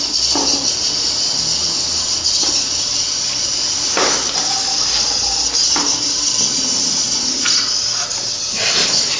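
Small robot's electric drive motors whirring as a steady high hiss while it drives through the maze, with a few faint clicks along the way.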